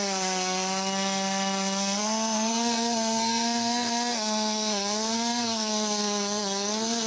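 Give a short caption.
Two-stroke gasoline chainsaw cutting through a thick log at high revs, its engine note wavering under load.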